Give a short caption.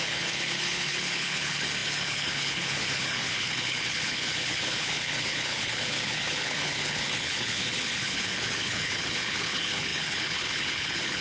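Buell motorcycle engine running under way, its pitch rising and falling as the throttle changes, over a steady rush of wind and road noise.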